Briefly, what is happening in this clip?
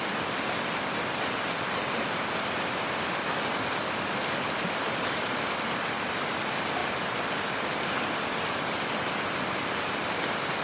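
Steady rush of a fast-flowing river running over rocks.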